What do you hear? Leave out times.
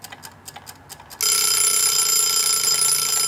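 Mechanical wind-up kitchen timer (a chicken-shaped dial timer) ticking a few times.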